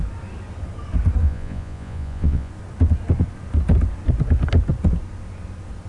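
Computer keyboard typing: irregular clusters of short key taps with a dull low thump to each, the densest run about three and a half to four and a half seconds in.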